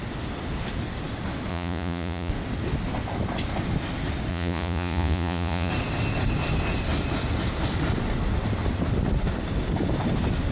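Intermodal freight train's loaded container and trailer cars rolling past: a steady rumble of steel wheels on rail with a rhythmic clickety-clack, getting a little louder. A faint wheel squeal comes about halfway through.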